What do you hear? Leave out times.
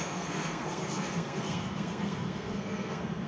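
Jet airliner passing overhead: a loud, steady rumble with a thin whine that slowly falls in pitch.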